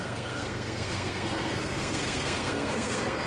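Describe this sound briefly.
Diesel freight locomotives approaching and passing with engines running, sounding a chord horn.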